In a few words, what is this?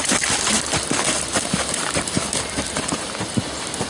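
horse hooves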